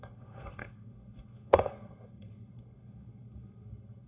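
A few faint small clicks, then one sharp knock a little under two seconds in with a short ring after it, over a low steady hum.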